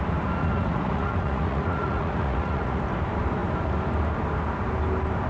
Urban noise across the river, Calgary
recorded during a 10 minute listening exercise to analyze the soundscape
21 April, 21:15